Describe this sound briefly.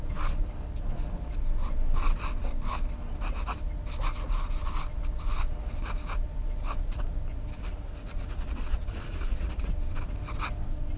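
Pencil scratching on paper in quick, repeated sketching strokes, with a faint steady hum underneath.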